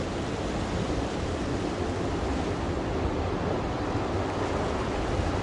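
Strong wind rushing steadily through tall pines and bare trees.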